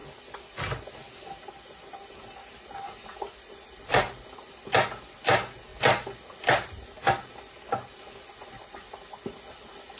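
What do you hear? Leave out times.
Knife slicing an onion on a plastic cutting board.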